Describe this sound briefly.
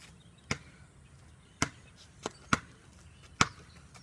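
A basketball bouncing on an outdoor concrete court as a player dribbles.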